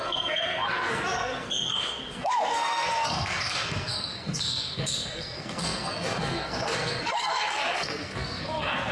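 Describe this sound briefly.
Gym sound of a youth basketball game: a basketball bouncing on the hardwood, with players and spectators shouting indistinctly, all echoing in the hall.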